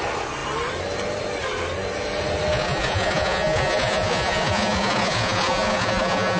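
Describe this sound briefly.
Electric motors of a 3D-printed RC snowcat with a snowblower running, a steady whine that glides up and down in pitch with the throttle, over a steady rush of snow being blown.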